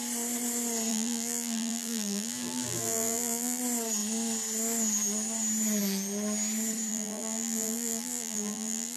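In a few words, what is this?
angle grinder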